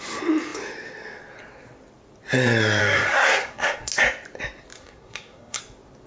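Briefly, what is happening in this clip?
A man flossing his teeth with a floss pick up close.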